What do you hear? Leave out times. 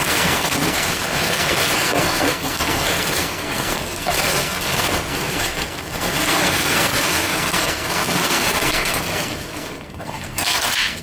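Clear plastic packaging bag crinkling and rustling as it is pulled down off an upright vacuum cleaner.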